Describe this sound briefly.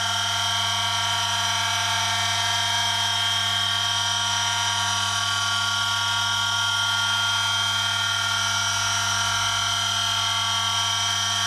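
Home-built oil friction-test rig running under load: an electric motor spins a shaft against a metal test sample pressed on by a 1 kg weighted lever, metal rubbing on oil-lubricated metal. It makes a steady low hum with a constant high-pitched whine over it.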